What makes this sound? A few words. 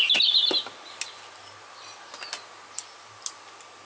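songbird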